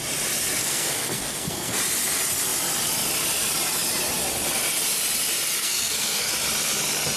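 Narrow-gauge steam locomotive I K No. 54 moving slowly with a steady, loud hiss of steam escaping near its cylinders, growing stronger about one and a half seconds in, with a few light clicks.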